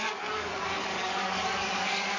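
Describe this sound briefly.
A pack of 250cc two-stroke Grand Prix racing motorcycles passing at high revs, several engines overlapping, their pitches rising and falling through the gears.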